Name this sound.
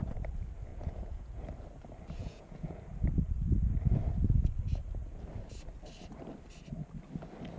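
wind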